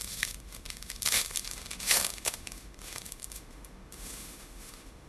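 Foil wrapper of a 2022 Prizm WWE hobby card pack being torn open and crinkled by hand. The loudest rips come a little after one second and about two seconds in, and the crinkling dies down after about four seconds.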